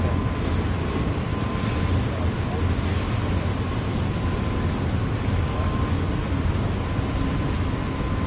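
Double-stack intermodal freight cars rolling past: a steady rumble of steel wheels on rail with a faint steady high whine.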